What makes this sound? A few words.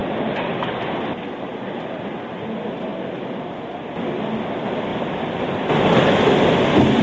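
crowd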